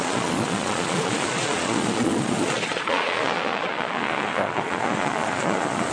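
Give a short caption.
Torrential rain pouring steadily, with low rolls of thunder swelling up now and then during a heavy thunderstorm.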